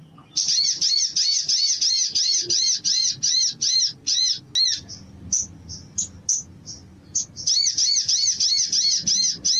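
Male olive-backed sunbird singing: two long runs of fast, evenly repeated arched chirps, about four a second, with a few scattered single notes between the runs.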